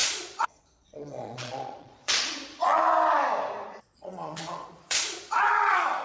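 Open-handed slaps to the face: three sharp smacks about two to three seconds apart. Each of the later two is followed by a loud voice crying out.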